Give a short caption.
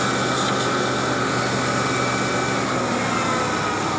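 Crawler rock drill rig drilling into rock: a steady, rapid percussive chatter over the running engine.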